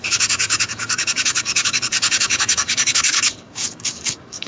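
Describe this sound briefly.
Hand-sanding an old unsealed wooden straight-razor scale with a small piece of sandpaper.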